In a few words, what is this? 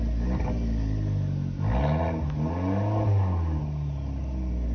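car engine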